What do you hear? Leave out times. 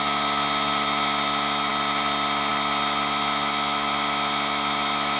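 DeWalt 20V cordless tire inflator's compressor coming up to speed.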